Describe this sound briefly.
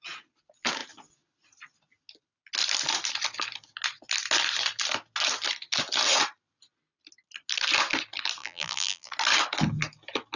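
Panini Mosaic cello pack wrappers being torn open and crinkled in the hands, in repeated bursts of tearing and crackling with short pauses between packs.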